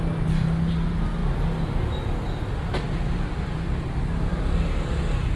Walking in the alley, Traffic sound, Morning in the area of the market
Guanxi Township, Hsinchu County, Taiwan, July 2017